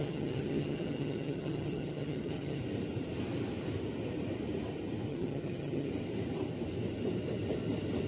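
Jakarta KRL Commuter Line electric multiple-unit train passing close by, a steady rumble of wheels on rail with faint clicking over the rail joints in the last few seconds.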